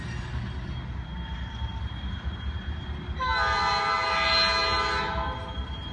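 Freight train rumbling past with its tank cars rolling, and a diesel locomotive's air horn sounding one long blast of about two seconds a little past halfway.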